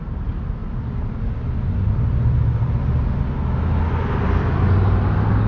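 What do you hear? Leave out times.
Wind rushing over the microphone with tyre and road noise while riding a fat-tire electric bike.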